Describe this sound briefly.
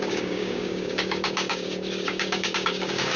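Hand hammering on a bamboo frame joint in short bursts of quick, sharp taps, over the steady hum of a motor.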